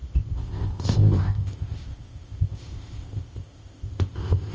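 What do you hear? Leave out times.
An X-Acto hobby knife cuts along the clear packing tape on a cardboard shipping box, with scraping and rustling of tape and cardboard.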